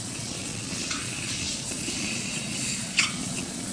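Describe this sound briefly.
A person chewing soft food with the mouth closed, with a few short wet clicks of the mouth, over a low steady room hum.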